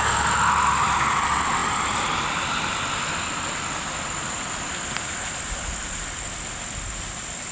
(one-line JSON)
{"title": "Zákoutí, Blatno, Czechia - Bílina soundscape with bumblebee", "date": "2019-08-04 14:35:00", "description": "Bumblebee next to the side creek of Bilina river", "latitude": "50.54", "longitude": "13.34", "timezone": "GMT+1"}